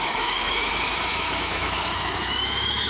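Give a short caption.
IMT 549 DV tractor's diesel engine running with a regular pulsing beat while a Vicon CM 165 rotary disc mower cuts grass.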